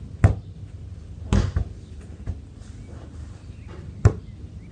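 A football is kicked hard twice, about four seconds apart, each kick a sharp, short smack. About a second after the first kick comes a duller, drawn-out impact as the ball hits the goal or its net.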